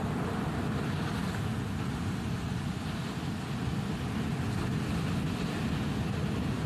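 Ocean surf washing in a steady hiss, with wind buffeting the microphone as a low, choppy rumble that is the loudest part.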